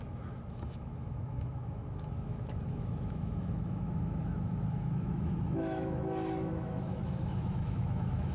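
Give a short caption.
CSX diesel freight locomotives approaching and passing, their engines' low rumble growing steadily louder.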